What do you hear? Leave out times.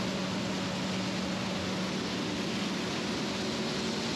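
Combine harvester running steadily.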